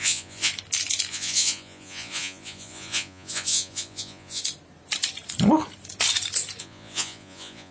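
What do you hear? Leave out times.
Plastic clicks and rattles of a vintage Generation 2 Optimus Prime toy being transformed by hand from truck cab to robot, its parts being swung and snapped into place.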